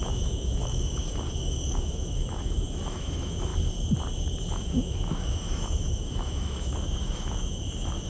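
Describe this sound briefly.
A steady chorus of insects, several shrill high tones held unbroken, over regular footsteps on a wooden boardwalk, with a steady low rumble underneath.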